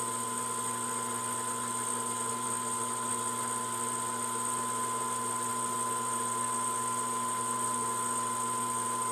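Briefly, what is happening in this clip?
Metal lathe running steadily under power while single-point threading a rifle barrel's muzzle, its motor and gearing giving a constant high whine.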